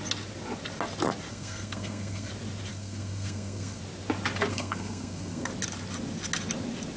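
Scattered light metallic clicks and scrapes from small steel parts being worked free inside an open small-engine crankcase, as the governor rod's safety pin and washer are pulled off. A steady low hum runs underneath.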